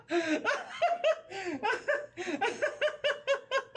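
A man laughing heartily in a long run of short bursts.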